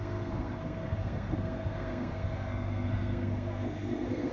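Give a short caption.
Motocross bike engine running at steady, even revs while riding, with wind buffeting the microphone.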